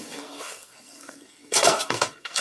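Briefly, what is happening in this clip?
Metal spatula scraping and knocking against a metal wok and a steel serving bowl as cooked chicken curry is scooped out, in irregular strokes.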